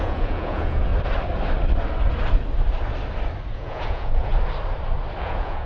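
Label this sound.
jet airliner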